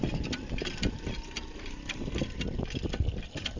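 Hand pump being worked, its handle and mechanism clanking and clicking in an irregular run, while water falls into a clay pot.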